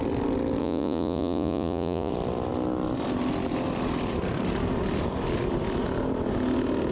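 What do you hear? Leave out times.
Mini bike's small single-cylinder four-stroke engine running hard at speed, its pitch rising and falling as the throttle is opened on the straights and eased for the turns, over a constant rush of wind.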